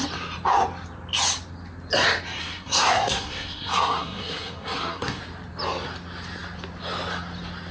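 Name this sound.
breathing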